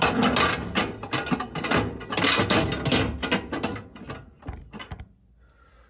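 Glass microwave turntable plate clattering against its roller ring and the oven floor as it is put back in: a dense run of clinks and rattles that stops a little after four and a half seconds in.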